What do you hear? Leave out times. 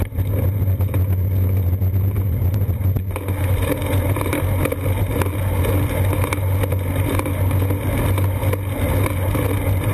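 Steady, loud rumble of wind and road vibration picked up by a GoPro Hero 2 mounted on the seat post of a moving bicycle.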